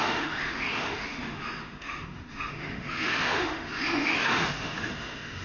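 A radio-controlled monster truck's motor, gears and tyres on tiled paving, whirring in about three bursts as it is driven forward and turned.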